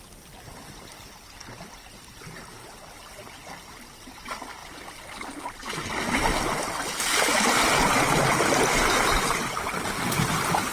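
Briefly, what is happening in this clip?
River water rushing and splashing along a kayak's hull on a fast current.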